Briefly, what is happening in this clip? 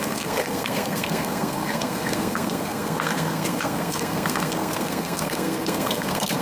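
Dog chewing and tearing at a giant raw steak in a metal bowl. The sound is faint, irregular wet smacks and clicks of its jaws, with a few louder ones scattered through.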